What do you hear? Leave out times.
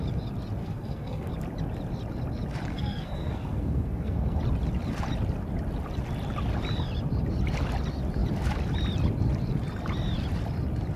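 Steady wind buffeting the microphone over water lapping in the shallows.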